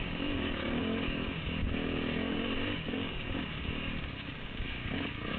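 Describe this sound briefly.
Dirt bike engine under hard riding on a trail, the engine note rising and falling over and over as the rider throttles on and off. A few sharp knocks are heard over the engine.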